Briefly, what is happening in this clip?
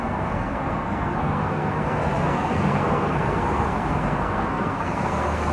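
Steady road traffic noise from cars on a highway, swelling and fading as vehicles pass.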